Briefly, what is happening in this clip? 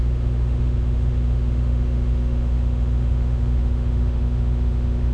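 Steady low electrical hum with many overtones under a constant hiss, unchanging throughout.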